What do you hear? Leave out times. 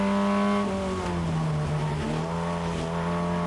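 Holden Gemini race car's four-cylinder engine, heard from inside the cabin at racing speed.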